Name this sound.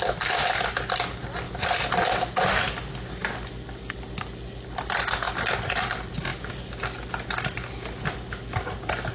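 plastic wrapper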